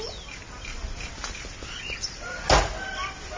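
Birds chirping faintly in the background, with a single sharp knock a little under three seconds in.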